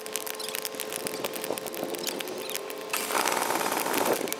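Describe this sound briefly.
Wood fire crackling and popping in a fire-brick forge.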